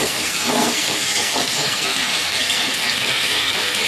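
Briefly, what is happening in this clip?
Tomato-and-spice masala sizzling in oil in a nonstick kadai, a steady hiss, while a wooden spatula stirs and scrapes through it.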